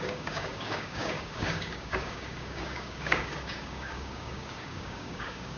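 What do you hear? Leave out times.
Hands crumbling a pressed block of dried rice koji and handling cheesecloth: light, irregular crackles and rustles.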